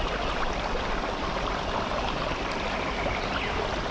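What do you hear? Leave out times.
Shallow stream flowing steadily over rocks and pebbles, with a few faint falling whistles on top.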